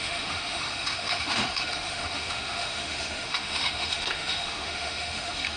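A Shiba Inu licking and eating out of a hand-held stainless-steel bowl: scattered small wet clicks and ticks of tongue and teeth against the metal, a few of them a little louder, about one and a half seconds in.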